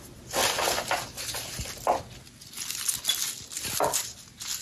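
Wooden chopsticks placing lettuce leaves and bean sprouts into a ceramic bowl of rice noodles: soft, scattered rustling of the greens, with two sharp clicks of the chopsticks against the bowl, about two seconds in and near the end.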